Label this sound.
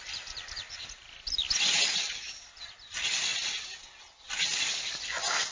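bird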